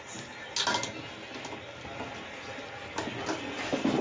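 Metal spoon stirring chicken curry in a metal pot, with one sharp knock against the pot about a second in and a few lighter clinks later.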